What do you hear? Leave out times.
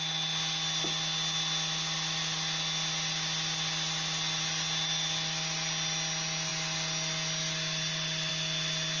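Electric random-orbit sander running with a steady hum.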